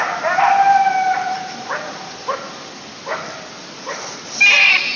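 Coyote calling: a howl that rises and holds for about a second and a half, followed by a few short, spaced barks, then louder, higher-pitched calls near the end.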